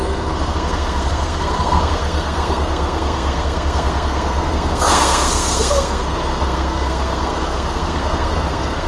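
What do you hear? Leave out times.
Steady low rumble of a motor vehicle on the road.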